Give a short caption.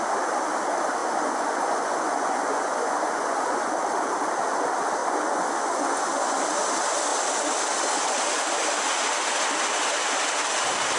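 Steady rushing of water flowing over the rocks of a shallow stream.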